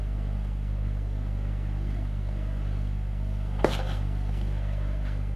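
Room tone with a steady low hum, broken by one short click about three and a half seconds in.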